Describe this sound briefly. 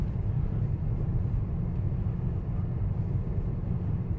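Steady low rumble of a car's engine and tyres heard from inside the cabin while the car creeps along slowly in a line of traffic.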